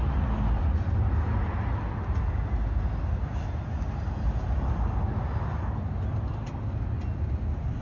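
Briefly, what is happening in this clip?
Norfolk Southern double-stack intermodal freight train rolling past: a steady, heavy rumble of steel wheels on the rails, with scattered light clicks and ticks over it.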